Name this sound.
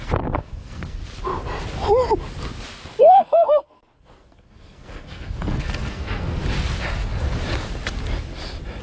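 wind noise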